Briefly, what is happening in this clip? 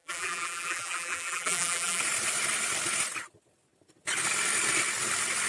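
Electric hand blender with a whisk attachment beating flour into thin pancake batter in a bowl.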